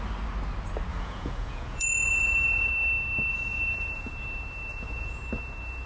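A single bright metallic ding about two seconds in, ringing on and fading slowly over several seconds, over a steady low background rumble.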